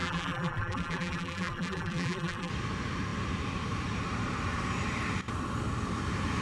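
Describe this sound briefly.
Airbus A320's jet engines running at low power as it taxis, with a steady whine and rumble.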